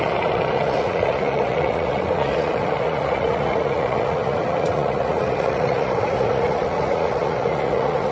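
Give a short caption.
Sound-fitted model diesel locomotive's engine sound, a steady diesel rumble played through the model's small speaker, easing off slightly over the stretch.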